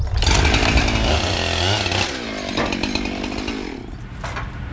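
Chainsaw running at full throttle, cutting through the end of a pine log to trim it to length. The cutting noise starts about half a second in and drops off after about two seconds as the saw comes off throttle and winds down.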